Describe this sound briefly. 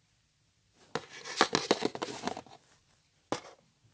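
Small plastic toy figures and toy furniture being handled on a tabletop.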